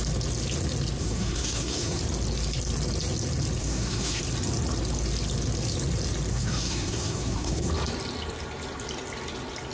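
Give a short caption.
Fisher & Paykel WL8060P1 washing machine filling with water.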